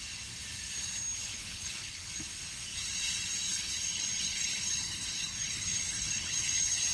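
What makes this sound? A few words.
freight train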